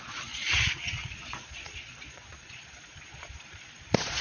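Insects, crickets or the like, keeping up one steady high-pitched drone, with a brief rustle about a second in and a single sharp click near the end.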